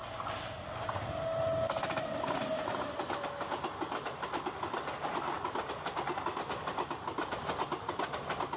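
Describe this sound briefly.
Indian Railways superfast express with ICF sleeper coaches passing at speed.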